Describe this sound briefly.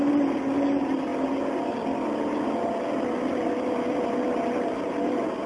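Scania N113 double-decker bus's six-cylinder diesel engine running under load.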